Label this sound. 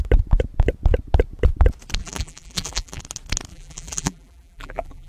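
marker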